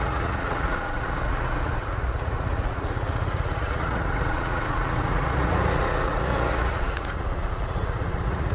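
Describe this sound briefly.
Motorcycle engine running steadily as the bike rides at low speed and gathers pace.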